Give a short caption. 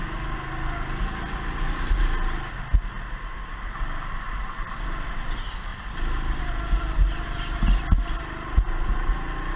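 Go-kart running on track: a steady motor whine that rises and falls a little with speed, heavy wind rumble on the microphone, and short high squeals and clatter now and then.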